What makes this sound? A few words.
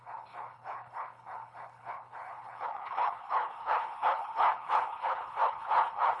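model locomotive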